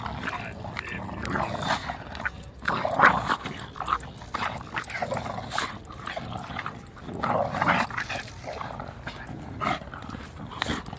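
An English bulldog and a Staffordshire bull terrier growling as they tug at a toy held between their jaws, in uneven bursts, loudest about two and a half seconds in and again around seven and a half seconds in.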